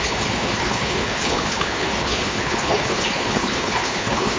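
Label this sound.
background noise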